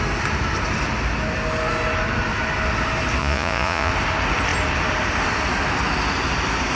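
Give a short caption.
Open-top electric boat tram running past close by on the promenade rails.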